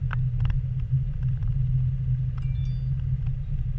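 Vehicle cabin rumble while driving slowly on a rough dirt road, with a few sharp clicks and knocks from the cabin as it goes over bumps.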